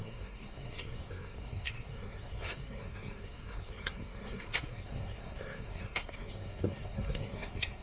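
Steady high-pitched chirring of crickets, with scattered light clicks and two sharper clicks, about halfway through and again a second and a half later.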